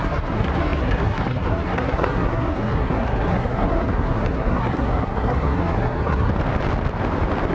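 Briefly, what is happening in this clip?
Wind rushing hard over the onboard camera's microphone of a HobbyKing SkyEye FPV plane in flight.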